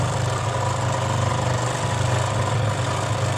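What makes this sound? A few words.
scroll saw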